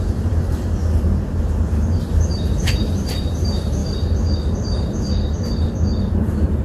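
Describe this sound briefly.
An emergency-vehicle siren wails in two long rising-and-falling sweeps over a steady low background rumble.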